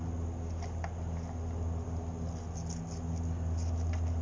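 Knife cutting the rib cage off a sheepshead fillet on a plastic cutting board: faint scraping and small clicks of the blade through the rib bones, with one sharper click near the end. A steady low hum runs underneath.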